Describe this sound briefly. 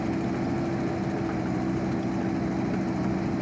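JCB backhoe loader's diesel engine running under load as the rear backhoe digs.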